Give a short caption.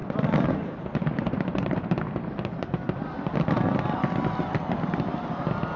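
Fireworks display going off in a dense, continuous barrage of overlapping bangs and crackles.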